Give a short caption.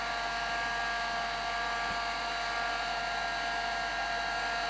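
Electric heat gun running steadily, a rush of blown air with a fan whine of several steady tones, as it softens a foam strip being pressed on as an edge.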